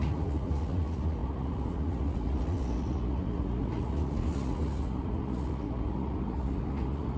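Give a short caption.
Route bus's diesel engine and road noise heard from inside the cabin.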